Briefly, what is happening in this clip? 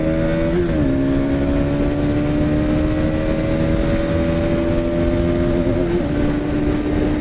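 Bajaj Pulsar NS200's single-cylinder engine at full throttle, accelerating hard through the gears, its pitch climbing and dropping back at each upshift.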